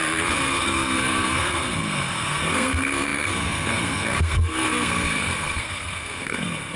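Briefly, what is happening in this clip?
Yamaha YZ250F four-stroke single-cylinder motocross engine, ridden hard: revving up and dropping off again and again through the corners and straights. Wind rushes over the helmet camera, and a few sharp knocks sound over the bumps.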